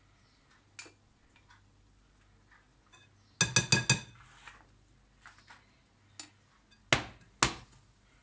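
A spatula knocking against the rims of bowls while scraping whipped egg whites into blini batter: a quick run of four or five clinks about halfway through, then two more clinks near the end.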